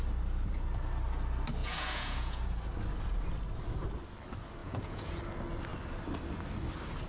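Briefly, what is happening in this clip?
Semi truck's diesel engine idling, heard from inside the cab.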